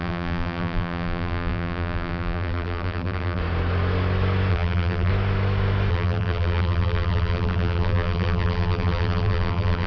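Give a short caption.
Honda Click i scooter's single-cylinder engine running under way over a steady rush of wind and road noise.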